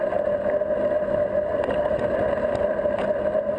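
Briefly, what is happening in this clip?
Steady drone of a mountain bike's knobby tyre rolling on asphalt, heard close up from a low-mounted action camera with some wind on the microphone.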